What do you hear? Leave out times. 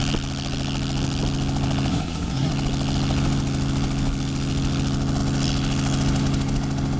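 Small piston-engine helicopter, a Robinson, running on the ground.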